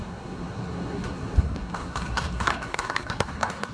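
Small audience clapping after a poem ends, starting about a second in and going on to the end, over a low steady rumble.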